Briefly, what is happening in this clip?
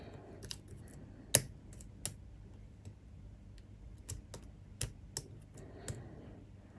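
A lock pick and tension wrench working the pins of a pin-tumbler cylinder lock: scattered small metallic clicks.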